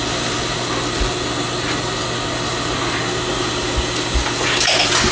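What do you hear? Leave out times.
Steady low mechanical room hum, with soft rustles and light bumps from pleated drapery fabric being handled.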